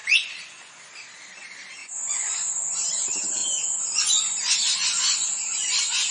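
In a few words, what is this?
parrot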